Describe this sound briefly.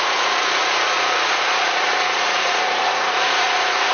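Portable generator engine running loudly and steadily, with a constant hum.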